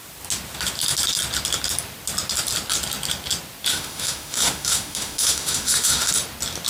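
Slate pencils being snapped and crumbled between the fingers: a faint, irregular run of dry clicks and crackles.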